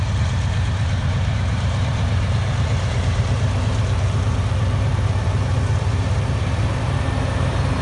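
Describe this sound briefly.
Canadian Pacific diesel-electric locomotive passing close, its engine throbbing steadily over the rumble and clatter of loaded grain hopper cars on the rails.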